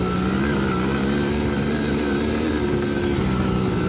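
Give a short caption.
Dirt bike engine running under light, steady throttle, its pitch wavering up and down.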